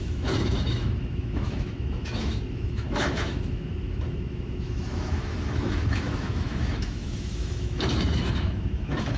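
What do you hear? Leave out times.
Alloyd Brands Aergo 8 Duo rotary blister sealer running.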